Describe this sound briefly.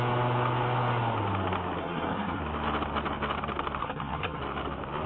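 Honda Gyro Canopy scooter's 50 cc engine pulling uphill under load.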